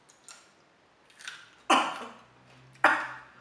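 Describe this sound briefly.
A person eating spicy noodles.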